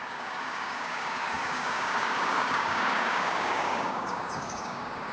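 A vehicle passing: a swell of road noise that builds to a peak about halfway through, then fades away.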